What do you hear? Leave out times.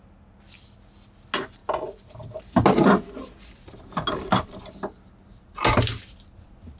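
Metallic clicks, rattles and knocks from a badly corroded old padlock and its parts being handled and worked, and set in a bench vise.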